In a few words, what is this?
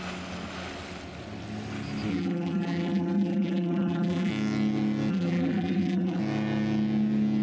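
ship horn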